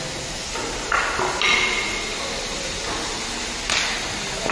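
Several sharp metallic clinks, about five, each with a short ringing tone, from steel tools and fittings being handled on a car-body straightening bench.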